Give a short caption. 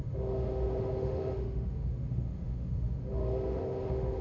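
The Nathan AirChime K5LA five-chime horn on PL42AC locomotive #4027, recently unrestricted, sounds the grade-crossing signal: long, long, short, long. Later it gives two more long blasts that begin the next crossing sequence. It is heard from inside a coach behind the locomotive, over the steady low rumble of the train running on the rails.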